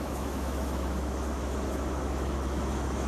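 Class 43 HST power car rolling slowly past at close range as the train comes to a stop: its diesel engine gives a steady low drone under a constant rush of train noise.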